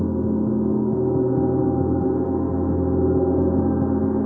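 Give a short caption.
Gong ringing in a dense, sustained wash of overlapping tones that swells and ebbs slowly.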